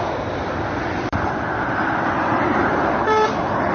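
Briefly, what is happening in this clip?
Steady motorway traffic of lorries and cars passing below, with short truck air-horn toots cutting through.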